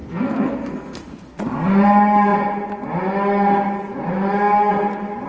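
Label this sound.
cow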